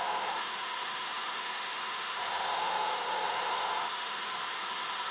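Metal lathe turning a cast dome in a four-jaw chuck while an insert-tipped tool faces it back: a steady machine whine with cutting noise, shifting in tone every second or two.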